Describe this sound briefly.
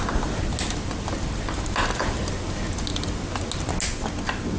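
Cables and plastic plug connectors being handled and pushed into an e-bike frame.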